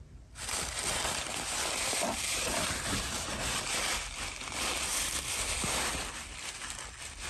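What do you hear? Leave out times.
Packaging being crinkled and torn open by hand. It comes in two spells.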